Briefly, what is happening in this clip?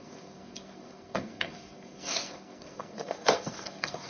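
Metal spoon clicking and scraping against a cereal bowl, a dozen or so irregular light clicks while picking out the drier pieces, over a low steady hum.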